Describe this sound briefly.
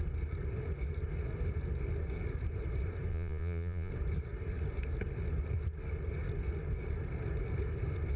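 Wind buffeting the microphone of a GoPro mounted on a moving road bike's handlebars: a loud, steady, low rumble with tyre noise from the asphalt underneath.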